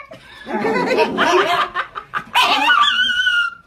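A person laughing, then a chihuahua howling one drawn-out, high, wavering note about two and a half seconds in.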